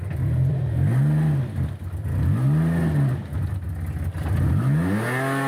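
An off-road 4x4's engine revving in surges under load in mud: it rises and falls twice, then climbs again and holds high near the end.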